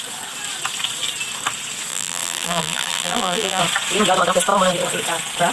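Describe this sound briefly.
Food frying in hot oil in a pan: a steady sizzle.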